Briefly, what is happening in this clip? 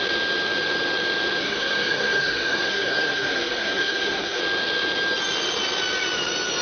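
Table saw running with a steady whine while an upright board is fed through the blade on a tenoning jig, cutting a tenon cheek.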